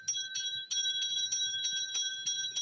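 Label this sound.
bell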